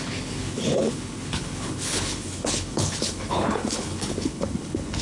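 Soft knocks and rustling from a phone camera being handled and set down, with a sharp knock at the start and a couple of clicks about three seconds in.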